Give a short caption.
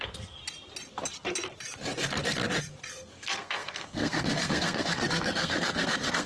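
Bamboo being cut by hand with a curved blade.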